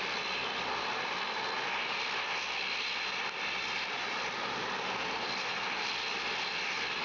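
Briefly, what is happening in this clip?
Dash 8-Q400's Pratt & Whitney PW150A turboprop engines running with both propellers turning. It is a steady, even roar with a high whine held through it.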